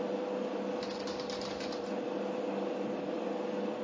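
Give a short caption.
Rapid computer-keyboard typing clicks.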